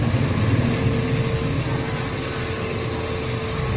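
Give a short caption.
Indistinct murmur of people's voices over a steady hum and low rumble, with no clear words.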